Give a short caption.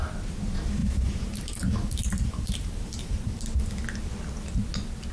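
Wet mouth sounds very close to a microphone: tongue and lips licking and smacking, with many small sharp clicks over continual low, soft thumps.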